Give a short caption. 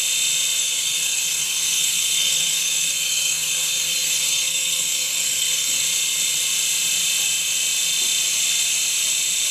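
Skywriter UFO, a small coaxial toy helicopter, hovering: its electric motors and twin contra-rotating rotors make a steady high-pitched whine.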